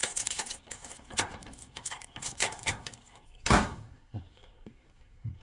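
Radio-drama foley: irregular knocks and clicks of footsteps and a key, then one louder door thud about three and a half seconds in.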